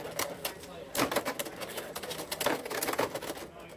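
Two Beyblade X spinning tops battling in a plastic stadium: a steady whir with rapid clicks and knocks as they clash with each other and the stadium rail, loudest about a second in and again around three seconds in.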